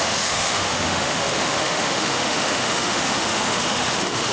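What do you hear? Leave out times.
1988 GMC K5 Jimmy's 350 V8 idling steadily through newly fitted 2.5-inch dual exhaust, with a calmed-down, toned-down exhaust note.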